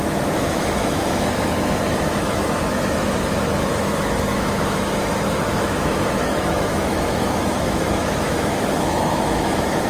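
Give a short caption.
Fiatallis FA 200 crawler tractor's diesel engine running steadily under load while it pulls a disc harrow, heard from the operator's cab.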